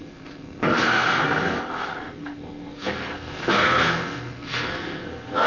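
A distressed man breathing heavily. There are three loud breaths: a long, wheezy one about half a second in, then two short, sharp ones later.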